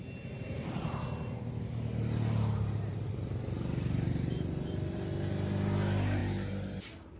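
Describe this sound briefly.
Motorcycles passing close by on a road, their engines swelling and fading as each goes past.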